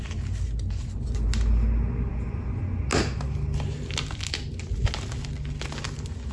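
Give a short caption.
Hands crumbling and squeezing blocks of gym chalk in a bowl of loose chalk powder: soft, gritty crunching and crumbling, with a few sharp snaps as pieces break off.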